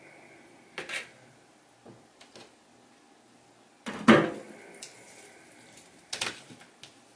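Kitchen food-prep clatter: scattered knocks of a knife and food being handled on a cutting board, the loudest just past halfway.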